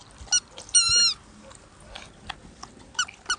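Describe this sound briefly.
Rubber squeaky toy squeaking faintly as a Samoyed chews it: short, high squeaks at irregular intervals.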